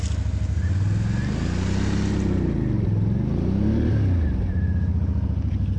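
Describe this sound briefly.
Can-Am Outlander ATV engine running at low revs.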